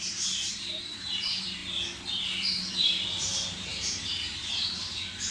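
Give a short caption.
Small birds chirping over and over, short high calls following one another with little pause.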